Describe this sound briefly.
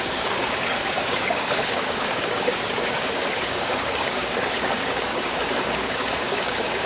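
A small stream flowing with a steady murmur.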